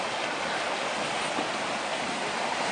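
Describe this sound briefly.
Surf breaking and washing up a sandy beach: a steady rushing hiss that swells and eases with the waves.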